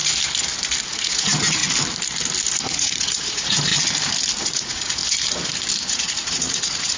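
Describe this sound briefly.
CB-680XWS flow-wrapping packing machine running, a steady mechanical rattle and clatter that swells louder a few times.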